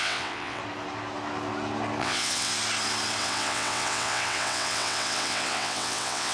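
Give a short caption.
Mirage volcano show's eruption jets in two rushing bursts.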